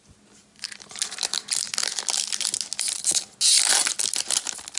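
Trading card pack wrappers crinkling as they are handled, starting about half a second in, with a louder tearing-like rustle about three and a half seconds in and a shorter one near the end.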